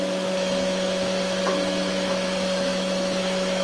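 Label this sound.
CNC router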